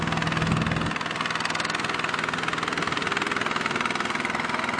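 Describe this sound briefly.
Single-cylinder diesel engine of a two-wheel walking tractor running steadily under load as it drags a rice-laden trailer through mud.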